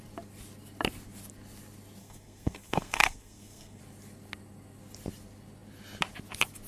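Wooden rolling pin rolling out brioche dough on a granite worktop, giving scattered irregular knocks and clicks as the pin and hands touch the stone, over a steady low hum.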